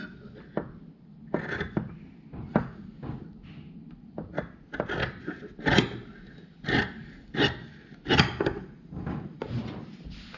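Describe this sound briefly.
Large tailor's shears cutting through the layers of canvas along the jacket front's edge, trimming it level.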